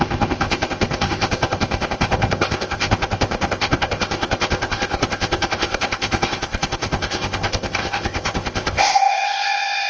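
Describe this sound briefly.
Vale of Rheidol narrow-gauge steam locomotive running at speed, heard from the footplate: a fast, continuous rattle of exhaust beats and running noise.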